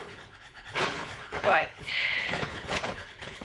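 A shopping bag rustling and packets being handled as items are pulled out, with short clicks and knocks, panting, and a brief murmured voice sound near the middle.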